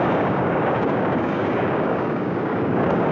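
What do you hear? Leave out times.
Wind rushing over the microphone of a camera riding along a road, with the vehicle's road noise underneath, a loud steady rumbling roar.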